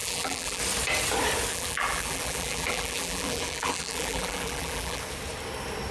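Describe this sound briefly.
Wooden spoon stirring meat, onions and tomatoes frying in a clay pot.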